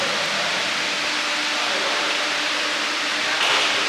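Steady hiss of room noise in a large indoor gym, with a faint steady hum. Near the end a basketball strikes once, a sharp knock.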